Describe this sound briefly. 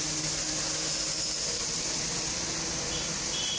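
Strong monsoon storm wind rushing and gusting, buffeting the microphone with a loud, steady noise.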